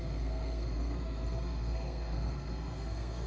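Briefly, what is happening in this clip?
Heavy construction machine's diesel engine running steadily at work.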